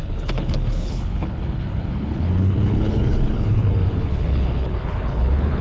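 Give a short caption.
Ford F-350's 6.7-litre Power Stroke V8 turbodiesel running under load while plowing snow.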